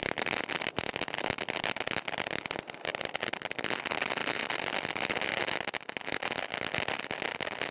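Ground fountain firework (an 'ola') spraying sparks and stars with a dense, continuous crackle of many small rapid pops.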